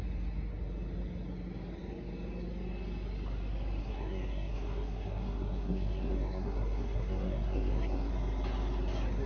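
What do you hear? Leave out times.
A vehicle engine idling steadily, heard as a constant low rumble with a steady hum.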